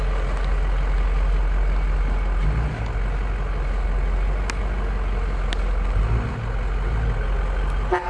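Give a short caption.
Ford F-250 Super Duty pickup's engine running at low revs under light load as the truck crawls over rough ground, its level rising and falling slightly, with a few short sharp cracks along the way.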